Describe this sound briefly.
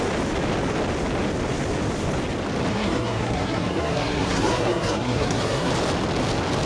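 Wind buffeting the camera microphone: a loud, steady noise, heaviest at the low end, with no let-up.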